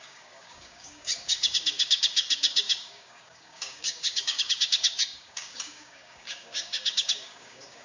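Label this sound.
spiderhunter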